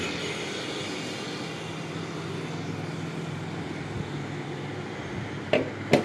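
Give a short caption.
A few sharp knocks and clicks from an electric dry iron and its cardboard box being handled.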